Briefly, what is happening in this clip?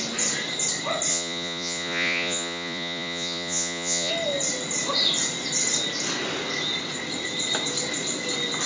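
Morning bird chorus: several birds chirping and twittering in quick high notes.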